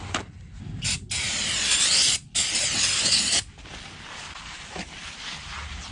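Three hissing bursts of pressurised spray: a short one about a second in, then two longer ones of about a second each.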